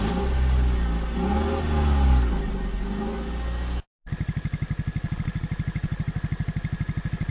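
Car engine revving up and down in pitch, then, after a short break, running steadily with a rapid pulsing beat.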